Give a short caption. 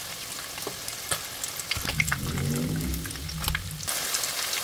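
Spring rolls shallow-frying in hot oil in a non-stick pan: a steady sizzle with scattered crackling pops.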